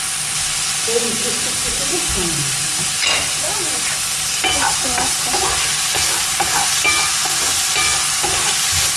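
Chopped onions sizzling in oil in a frying pan. About three seconds in, a wooden spatula knocks against the pan, then clicks and scrapes against it as it stirs the onions.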